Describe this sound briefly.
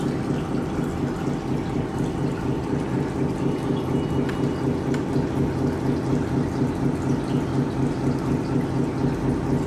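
Sound unit in a Tamiya 1/14 Mercedes-Benz Actros 1851 RC truck playing a simulated diesel engine idling steadily, with a fast, even chug through a small speaker.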